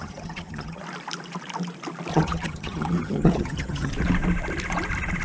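Kayak paddling on calm water: paddle blades dipping, with small splashes and drips. A low rumble joins about three seconds in, and a fast, high trill sounds in the second half.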